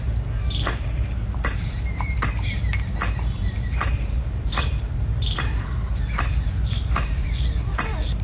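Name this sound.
wooden mallet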